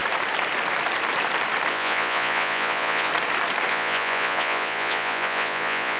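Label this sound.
audience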